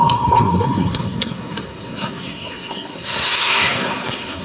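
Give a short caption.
Sheep pen ambience.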